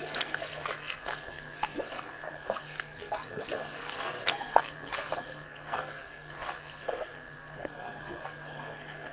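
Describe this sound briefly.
African elephants drinking at a waterhole: water trickling, dripping and splashing as they draw it up with their trunks and pour it into their mouths, in many small irregular splashes.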